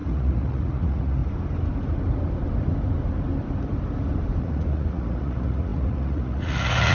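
Steady low road rumble inside a van's cab while driving. About six and a half seconds in it cuts abruptly to the louder running of a tracked concrete buggy's small engine, with a steady hum and a hiss.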